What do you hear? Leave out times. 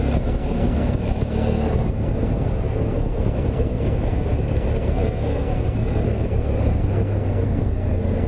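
Suzuki V-Strom motorcycle's V-twin engine running at speed, its note rising and falling several times with throttle and gear changes.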